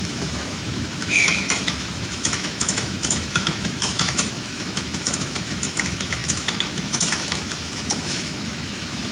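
Typing on a computer keyboard: irregular key clicks starting about half a second in and stopping about seven and a half seconds in, over a low steady hum.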